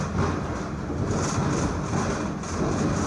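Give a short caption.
SGP E1 tram with a C3 trailer running along the track, its wheels clicking over rail joints.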